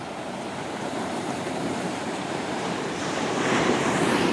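Ocean surf washing onto the shore, with wind buffeting the microphone; the rushing grows louder toward the end.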